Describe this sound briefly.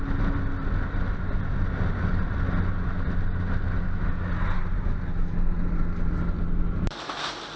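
A road vehicle's engine runs steadily at cruising speed under heavy wind and road noise.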